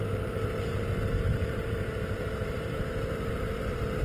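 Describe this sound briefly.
Small engine idling steadily at an even pitch.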